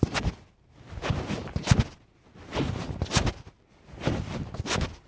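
Karate uniform sleeves swishing and snapping through five repetitions of a low block followed by a center punch. Each repetition gives a burst of cloth rustle ending in a sharp snap, about one and a half seconds apart.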